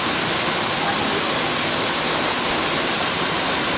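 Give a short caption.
Small waterfall pouring down a rock face into a pool: a steady, unbroken rush of falling water.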